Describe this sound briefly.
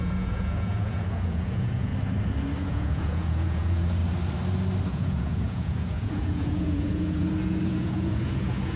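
Engine and road rumble of a moving road vehicle, heard from inside the cabin.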